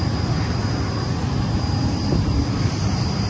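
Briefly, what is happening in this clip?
Jet aircraft running on the airport apron: a loud, steady rush with a thin high whine.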